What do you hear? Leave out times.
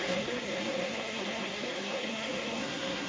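iRobot Roomba i3 robot vacuum cleaning a bare wooden floor: a steady whirr from its suction fan and brushes.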